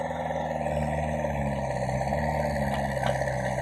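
Diesel engine of a JCB 3DX backhoe loader running under hydraulic load as its backhoe dumps soil into a tractor trolley; the engine note dips and rises a few times as the arm works.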